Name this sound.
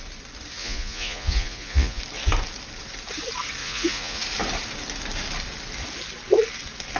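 stir-frying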